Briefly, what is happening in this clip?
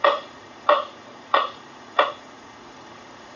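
Left-channel identification test signal from a demonstration cassette, played through the Unitra ZRK MK 121 mono cassette recorder's speaker.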